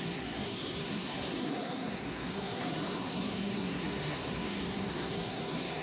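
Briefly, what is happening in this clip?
Roborock S6 robot vacuum running on carpet: a steady whir of its suction fan and brushes.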